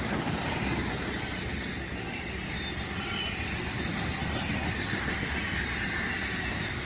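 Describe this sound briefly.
Florida East Coast Railway intermodal freight cars rolling past, loaded with trailers and containers. Steel wheels on rail make a steady heavy rumble, with a faint high wheel squeal now and then.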